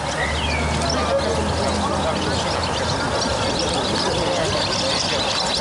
Strzeszyn, Poznan outskirts, lake pier - sunday sunbathers
a bunch of people relaxing on the pier. bikes ticking. train passing in the distance - its vast swoosh is very characteristic for that place. swallows chasing each other under the pier.
województwo wielkopolskie, Polska, European Union, 4 May 2013, 12:45